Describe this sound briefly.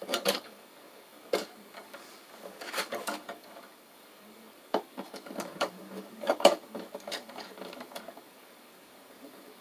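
Irregular clicking, tapping and scraping of electrical cable and wires being handled and fed in at the bottom of a metal breaker panel, coming in uneven clusters.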